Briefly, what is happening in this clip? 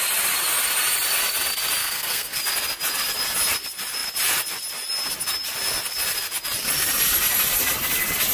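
Wren 54 model jet turbine running with a loud high-pitched whine. The pitch climbs as the throttle is raised in steps during its throttle-learning run with the ECU.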